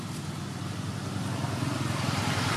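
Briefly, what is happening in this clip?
A motor vehicle passing by.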